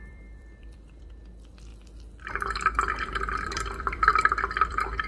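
Brewed pour-over coffee trickling from the dripper into a glass server, a thin stream splashing and dripping into the liquid. It starts about two seconds in and cuts off suddenly near the end.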